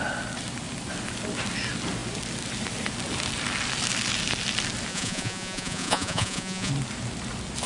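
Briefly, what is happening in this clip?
Fried rice and pork belly sizzling on a large hot iron griddle.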